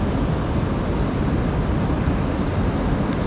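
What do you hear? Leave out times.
Steady rushing roar of a nearby mountain river.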